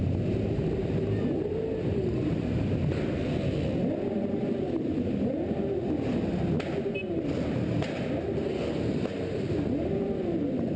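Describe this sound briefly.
Yamaha XJ's inline-four motorcycle engine ridden at slow parade pace, heard from the rider's helmet.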